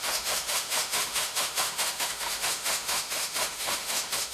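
Hand-twisted salt grinder grinding salt into a pot of soup. It makes a gritty rasp that pulses about five times a second with each twist.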